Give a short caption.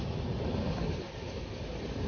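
Steady rumble and clickety-clack of a moving passenger train's wheels on the rails, heard from the open door of a coach, with a few sharp clicks over rail joints.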